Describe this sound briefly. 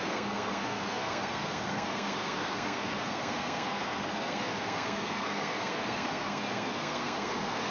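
Hydraulic single-spindle veneer peeling lathe running while it peels a log into thin face veneer: a constant, loud mechanical rush with a steady hum under it.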